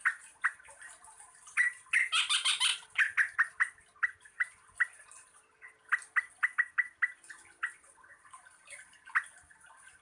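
Yellow-vented bulbul (Pycnonotus goiavier) calling: a string of short, sharp chip notes, broken by a loud, rapid chattering burst about one and a half seconds in.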